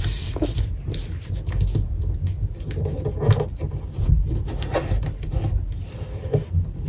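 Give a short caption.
A sheet of origami paper being folded and pressed flat by hand: rustling and the swish of fingers rubbing along the creases, with a few light clicks.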